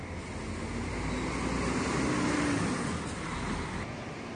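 Diesel coach driving past at close range, its engine and tyres getting louder to a peak and then fading. The sound changes abruptly about four seconds in, at a cut, to a lower steady rumble.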